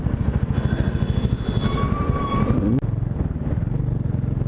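Motorcycle engine running under way in city traffic, a fast, regular low beat. About one and a half seconds in there is a brief high tone from the surrounding traffic, and the sound changes slightly at a cut near the middle.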